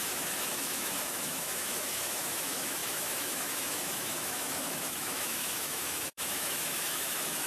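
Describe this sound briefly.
Heavy rain pouring steadily, a dense even hiss with no thunder heard.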